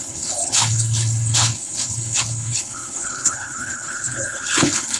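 Stainless-steel wire spider strainer clinking a few times against the frying pan and plate as fried cauliflower is lifted out of the oil and drained. A faint low hum runs under the first few clinks.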